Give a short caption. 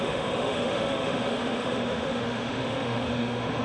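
Stainless-steel tri-blender powder-liquid mixer running, with liquid circulating through its hopper: a loud, steady, even machine noise that does not change.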